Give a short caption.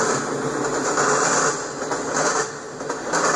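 Freight car wheels on a passing double-stack intermodal train clacking rhythmically over rail joints and the diamond crossing, the clicks often in quick pairs as each truck goes over.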